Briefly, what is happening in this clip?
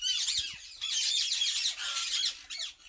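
A caged flock of Indian ringneck parakeets squawking.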